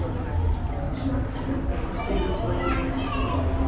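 Indistinct voices of several people talking in a room, over a low steady rumble.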